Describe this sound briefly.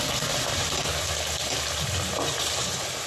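Sliced onions and herbs sizzling as they fry in oil in a stainless steel pot, stirred with a wooden spatula that scrapes and now and then knocks against the pot.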